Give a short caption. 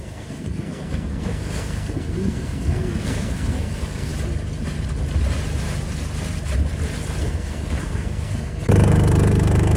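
A houseboat's engine running steadily under way.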